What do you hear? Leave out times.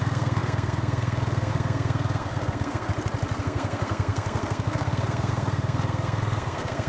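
Motorcycle engine running steadily under way, with a dense, even train of firing pulses.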